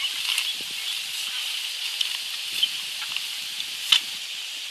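Steady high-pitched hiss of insects calling in the grass, with a few faint ticks and one sharp click about four seconds in.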